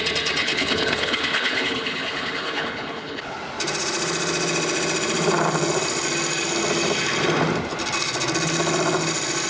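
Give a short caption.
Wood lathe spinning a resin-and-hardwood-block bowl blank while a hand-held turning tool cuts its bottom to make the chuck recess: a continuous scraping hiss of cutting.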